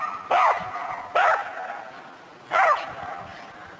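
A dog barking: three short, sharp barks, the first two about a second apart and the third about a second and a half later.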